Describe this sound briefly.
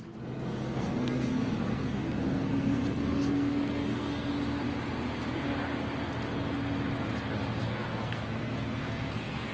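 Fire engine running steadily at a raised engine speed to pump water to the hose line.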